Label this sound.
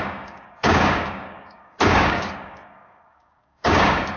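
handgun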